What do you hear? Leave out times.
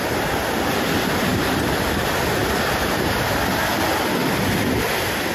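Pacific Ocean surf breaking and washing up a sandy beach in a steady rush that swells and eases, with low gusts of wind on the microphone.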